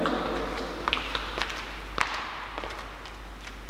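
A few scattered light taps and knocks echoing in a large church, the loudest a little over two seconds in.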